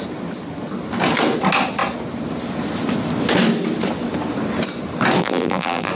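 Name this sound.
hand strikes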